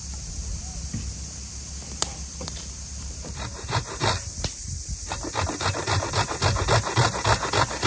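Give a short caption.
Onion being grated on a stainless-steel box grater.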